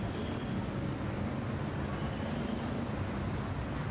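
Road traffic: cars and motorbikes driving past, with a steady low engine hum.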